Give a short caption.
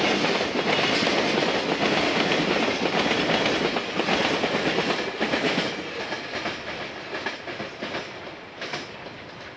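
Container freight train's wagons running past, a loud rumble with a steady clickety-clack of wheels over the rail joints.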